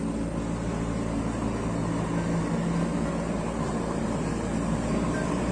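JCB 3DX Super backhoe loader's diesel engine running steadily under load as the machine drives forward pushing soil with its front loader bucket.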